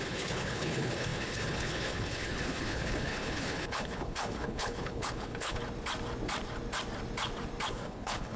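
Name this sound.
water tap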